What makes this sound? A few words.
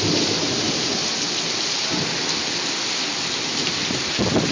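rain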